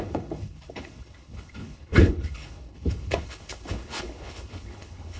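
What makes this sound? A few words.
outdrive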